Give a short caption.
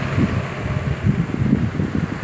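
Wind buffeting the microphone.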